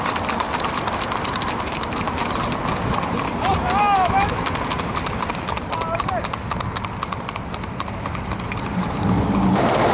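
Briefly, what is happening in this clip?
Hooves of gaited horses clip-clopping on an asphalt road in a fast, even singlefoot rack, several horses passing in turn, louder as each comes close.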